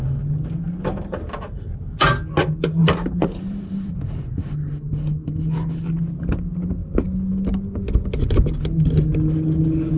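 Flathead screwdrivers clicking, tapping and scraping against a radiator line's retaining clip as it is pried loose, with a few sharper clicks about two seconds in and near the end. A steady low hum runs underneath.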